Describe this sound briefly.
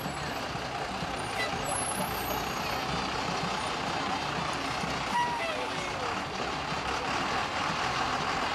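Heavy trucks of a slow-moving float procession running at low speed.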